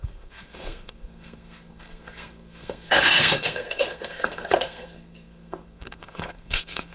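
Bowls clinking and knocking together as they are gathered up and carried, with one loud clatter of stacked dishes about three seconds in, a few lighter knocks after it, and a single sharp knock near the end.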